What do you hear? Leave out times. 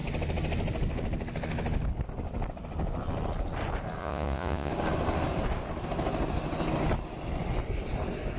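Small two-bladed helicopter's rotor and turbine running with a steady, rhythmic beating drone.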